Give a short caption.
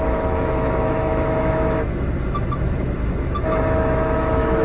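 Sounder commuter train's horn sounding for a grade crossing: a series of long chord blasts with two short ones among them, in the long-long-short-long crossing pattern, heard over a steady low rumble.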